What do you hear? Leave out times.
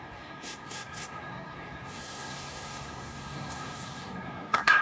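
Pressurized spray hissing through a carburetor emulsion tube to clear fine grit from its tiny holes.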